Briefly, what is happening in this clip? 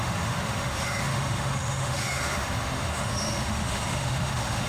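Diesel engine of a Freightliner Condor garbage truck with a McNeilus automated side-loader body, idling low while the truck creeps forward, with a steady whine running over it. A few short air-brake hisses and brief high chirps come through at intervals.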